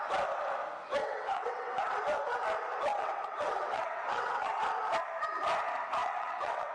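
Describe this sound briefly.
Dogs barking almost without pause, several at once.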